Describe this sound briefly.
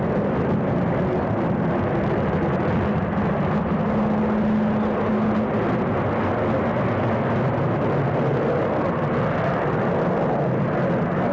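Avro Vulcan bomber flying a display pass overhead, its four Rolls-Royce Olympus jet engines giving a loud, steady jet roar.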